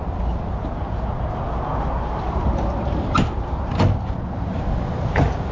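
A travel trailer's entry door being opened, with three sharp knocks or clicks from its latch and frame: the first two come about half a second apart near the middle, and the third about a second and a half later. A steady low rumble runs underneath.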